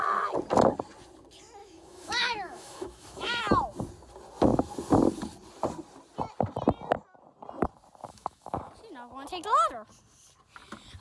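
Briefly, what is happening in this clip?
Children's high-pitched calls and squeals, muffled, amid rustling and knocking as jacket fabric rubs against the microphone.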